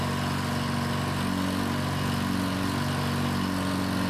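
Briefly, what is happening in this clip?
Motor and hydraulic pump of a 1993 IMT 8600 lb crane running steadily with a whine while the crane boom is retracted, swung and lowered.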